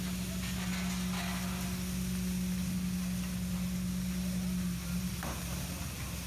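Construction site noise: a steady engine hum from machinery, with a few light knocks and one sharp metallic clank about five seconds in.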